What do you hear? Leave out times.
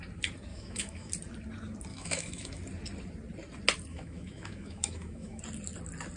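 Close-miked chewing of a mouthful of rice.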